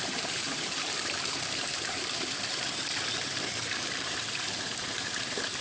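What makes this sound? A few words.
stream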